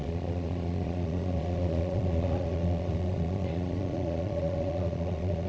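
Queensland Rail EMU electric train running, heard from inside the carriage: a steady hum and motor whine over wheel-on-rail rolling noise, the whine rising slightly in pitch midway.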